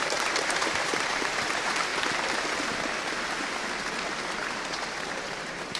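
Audience applauding: many hands clapping, slowly dying away.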